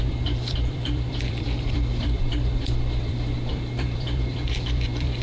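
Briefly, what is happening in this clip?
Light, irregular clicks and taps of a small plastic toy and a crayon being handled on a tabletop, over a steady low hum.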